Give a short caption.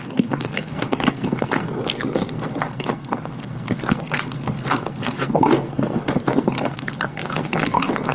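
Close-miked eating of a hot dog smothered in chili and cheese sauce: chewing and lip smacking, heard as a dense run of small wet clicks.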